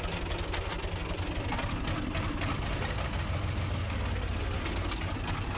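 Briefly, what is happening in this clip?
Universal U445 DT tractor's four-cylinder diesel engine running steadily, heard from inside the cab.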